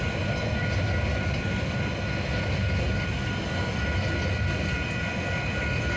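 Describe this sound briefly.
Container wagons of a freight train rolling past over the rails.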